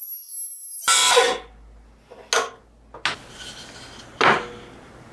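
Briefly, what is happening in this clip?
A wooden block knocked and set down on a workbench and on the metal table of a mini table saw: a few separate sharp knocks.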